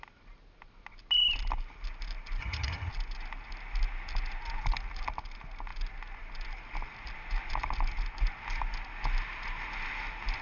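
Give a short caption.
Downhill mountain bike descending a dirt trail, heard from a helmet camera: a rush of wind on the microphone with tyres on dirt and the bike rattling, and frequent sharp knocks over bumps.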